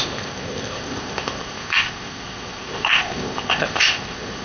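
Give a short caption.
Severe macaw's beak biting and picking at bedding.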